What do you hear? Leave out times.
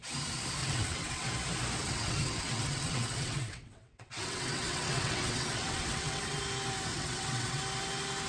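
Cordless drill spinning a flexible rod and rotary brush through a long dryer vent duct, clearing built-up lint.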